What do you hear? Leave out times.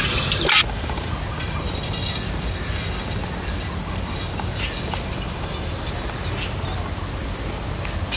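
A faint, steady, high insect drone.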